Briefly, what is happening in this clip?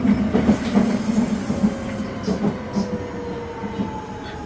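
Nagoya Subway 5050 series train heard from inside the car, its Mitsubishi VVVF traction motor tone falling steadily in pitch as the train slows, over the running rumble with a few sharp clicks of wheels over rail joints.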